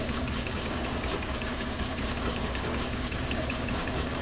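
Logan metal lathe running steadily with a fly cutter spinning in the chuck, milling a block clamped in the milling-attachment vise, with a light regular ticking over the machine hum.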